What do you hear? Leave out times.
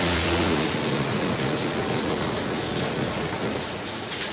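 Heavy rain falling steadily on a tiled yard.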